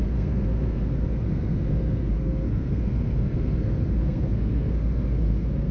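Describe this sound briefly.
Steady cabin noise of an Airbus A320neo in flight: a low, even rumble of engines and airflow with a faint steady hum over it.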